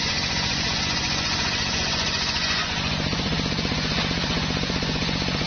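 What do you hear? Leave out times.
A home-built circular saw bench ripping waru (sea hibiscus) wood into battens. The saw runs with a steady low hum, and a high hissing sound comes in each time the blade is in the cut.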